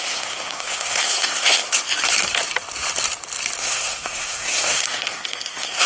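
Dry grass and brush rustling and crackling underfoot as several people walk through tall dry bush grass, an irregular run of crunching steps and snapping stems that is loudest about two seconds in.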